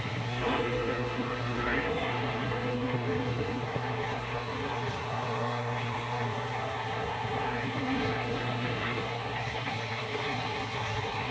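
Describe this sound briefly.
Locomotive hauling an express train sounds two horn blasts as it approaches.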